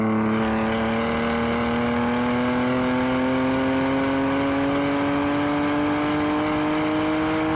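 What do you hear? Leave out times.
BMW F80 M3's twin-turbo straight-six being driven hard on a track. The engine note climbs steadily under acceleration and falls away under braking, with several brief breaks and jumps in pitch as the six-speed manual is shifted.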